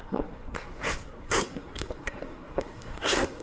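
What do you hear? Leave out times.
Close-miked eating sounds: a person biting into and chewing soft durian flesh, with many short mouth clicks and smacks.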